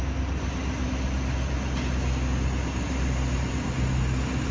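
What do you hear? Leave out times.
Alsthom diesel-electric locomotive of the State Railway of Thailand approaching with a passenger train, its diesel engine running.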